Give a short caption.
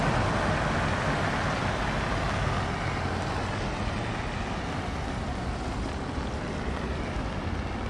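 Volvo FH truck pulling a loaded low-loader trailer driving past close by on a wet road, a diesel engine running with tyre noise on the wet tarmac.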